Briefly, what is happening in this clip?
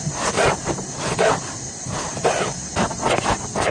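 Folding knife chopping onion and slicing tomato on a wooden cutting board: irregular knocks of the blade striking the board.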